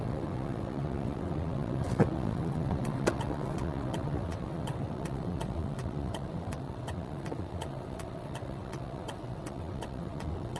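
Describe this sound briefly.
Car driving through town, heard from inside the cabin: steady engine and road rumble.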